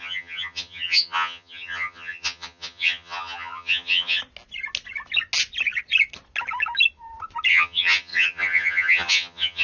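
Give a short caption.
Male budgerigar warbling: a continuous run of rapid chirps, clicks and chatter, broken by brief pauses a few times.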